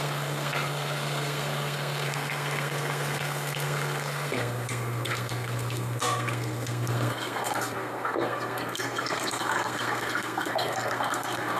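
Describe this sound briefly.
Home-kitchen cooking sounds: liquid poured and utensils clinking and scraping against a pan, a cup and glass jars.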